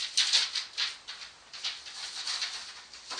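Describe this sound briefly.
Sheets of paper rustling as they are handled and pulled off a wall, in a series of short scratchy bursts.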